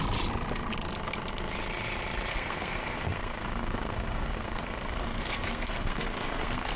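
Steady hum aboard a fishing boat, with scattered clicks and knocks from handling the rod and fish as a crappie is reeled in and swung aboard. A sharper knock comes about five and a half seconds in.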